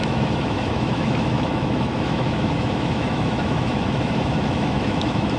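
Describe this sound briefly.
Steady low engine hum, like a vehicle idling, with a few faint ticks over it.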